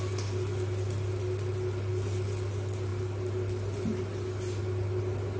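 A steady low mechanical hum with a constant mid-pitched tone, with faint scraping from a ladle spreading uttapam batter on an iron tawa.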